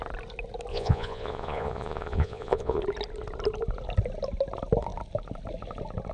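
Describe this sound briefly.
Underwater water noise and bubbling, with scattered clicks and a steady low tone running underneath, as a diver swims up toward the surface.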